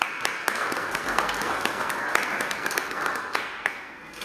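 Audience applauding, dense clapping that thins out and dies away about a second before the end.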